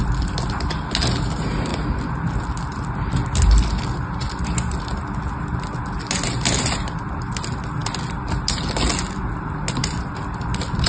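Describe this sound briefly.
Craft knife carving a grid-scored bar of soap: irregular crisp crackles and crunches as small cubes of soap snap off under the blade.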